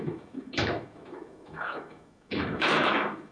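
Foosball table knocking and clattering as the rods are worked: several separate sharp thuds, then the loudest, longer clatter near the end.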